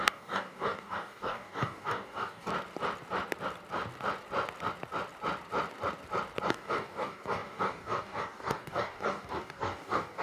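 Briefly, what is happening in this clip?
JNR Class C57 steam locomotive C57 1 working.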